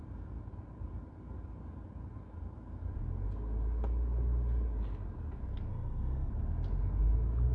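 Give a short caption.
Car engine idling, heard from inside the cabin while the car waits in stopped traffic.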